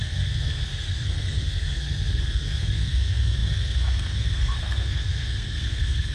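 Steady, unbroken high drone of insects calling, over a low rumble, with a couple of faint ticks.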